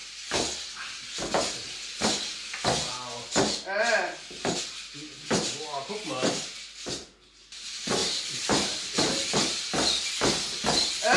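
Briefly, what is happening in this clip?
Voices talking and exclaiming while a 3D-printed hexapod robot walks on a wooden floor. Under the voices come the whir of its standard-size servos and short taps of its feet.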